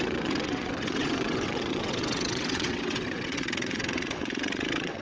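Small go-kart engine running as the kart drives around the track, dipping briefly in level near the end.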